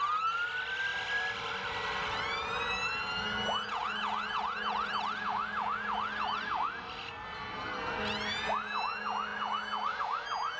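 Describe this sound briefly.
Several fire engines sounding their sirens at once. Long rising wails and rapid yelps overlap, and horns blast on and off underneath.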